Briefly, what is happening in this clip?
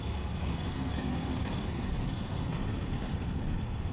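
Corail passenger coaches rolling past on the rails: a steady low rumble with irregular wheel clicks over the track.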